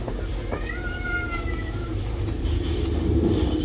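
A single drawn-out, high-pitched call, lasting about a second and a half and falling slightly in pitch, starting a little under a second in. It is faint, over a low steady hum.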